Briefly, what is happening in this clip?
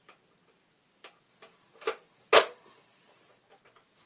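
Scattered plastic clicks and rattles from a Nerf N-Strike sonicFIRE Barrel Break IX-2 blaster being handled.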